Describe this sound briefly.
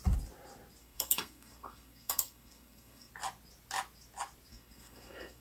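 A few faint, scattered clicks and taps from a laptop keyboard and touchpad, irregularly spaced.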